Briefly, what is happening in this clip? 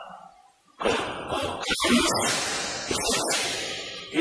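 A man speaking quietly in short, breathy phrases.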